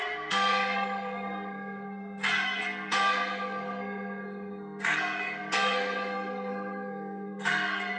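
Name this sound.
church bell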